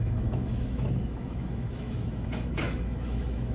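A door swinging shut with a low thud and rumble, then a single sharp click about two and a half seconds in, over a steady low hum.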